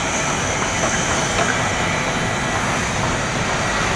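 Steady background noise of a high-rise construction site: a continuous, even machine-and-city hum with a faint high steady whine and no distinct knocks or strikes.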